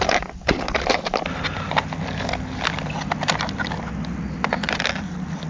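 Rustling, then scattered light clicks and rattles of plastic lures being picked through by hand in an open plastic tackle box.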